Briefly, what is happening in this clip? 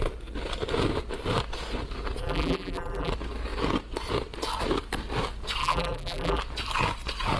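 Frozen coloured ice chunks and shaved ice being bitten and chewed close to a clip-on microphone: a dense, continuous run of sharp cracks and crunches.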